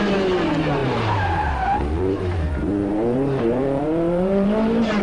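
Lancia 037 Group B rally car's supercharged four-cylinder engine working hard. The pitch falls as it slows into a corner for about two seconds, then climbs again as it accelerates away, with a short break in the climb at a gear change.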